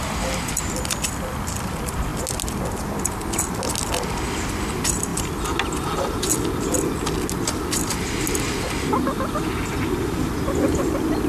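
Hens pecking mixed seed from a plastic tub: irregular sharp clicks of beaks striking grain and the tub, over steady low background noise.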